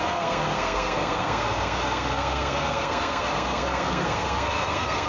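Handheld hair dryer running steadily, blowing over a customer's hair: a constant rushing noise with a low hum underneath.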